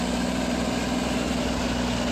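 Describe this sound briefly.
New Holland 8080 combine harvester's diesel engine running steadily at an even speed, with a strong low hum.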